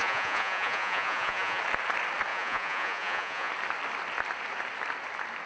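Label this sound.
audience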